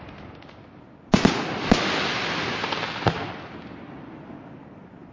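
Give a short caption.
Fireworks display.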